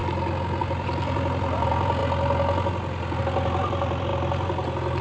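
JCB backhoe loader's diesel engine running steadily at an even speed, with a steady higher tone over the low engine note.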